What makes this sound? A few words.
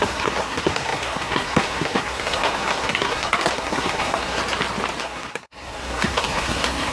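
crackling noise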